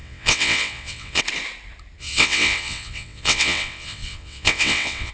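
A pump-action shotgun fired five times, roughly one shot a second, each shot followed by a brief echo.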